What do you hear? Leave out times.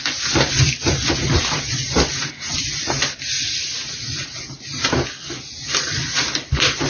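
Hand rubbing and pressing tracing paper down onto an inked gel printing plate, an irregular papery swishing, to lift the paint off the plate and pull the print.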